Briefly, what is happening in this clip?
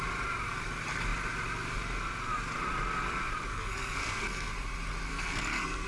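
CFMoto X5 ATV engine running under way through grass, its pitch wavering slightly with the throttle.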